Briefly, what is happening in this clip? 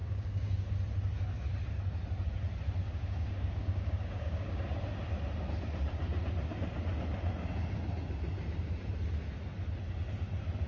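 Union Pacific mixed freight train passing close by.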